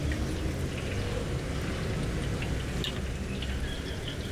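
Light crackling of oil frying in a deep fryer, with scattered small ticks, over a steady low rumble.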